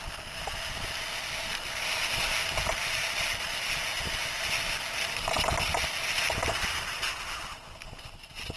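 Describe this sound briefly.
Mountain bike riding fast over a rough dirt singletrack: irregular knocks and rattles as it bounces over bumps and roots.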